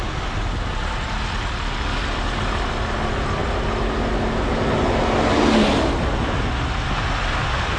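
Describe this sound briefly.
Car on the move: steady engine and road rumble.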